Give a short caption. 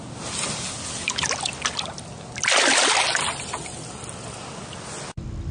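Water trickling and sloshing with small splashes as a bass is held at the surface.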